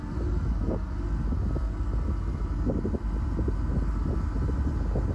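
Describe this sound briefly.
Cat 962G wheel loader's diesel engine running.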